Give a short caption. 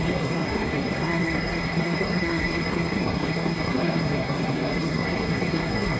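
Steady engine and rotor drone of the aircraft carrying the camera, heard from on board, most likely a news helicopter: a constant low hum with a steady high whine over a noisy hiss.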